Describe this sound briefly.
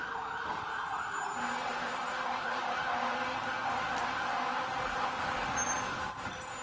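Fire truck sirens on an emergency response.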